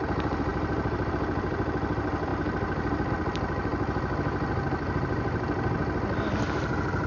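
Bajaj Pulsar motorcycle's single-cylinder engine running steadily at low revs, near idle.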